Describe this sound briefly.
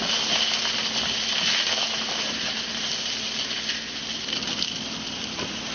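Gas-engine insulation removal vacuum at work: a steady rush of air with a crackling rustle as loose fibreglass insulation is sucked up the hose.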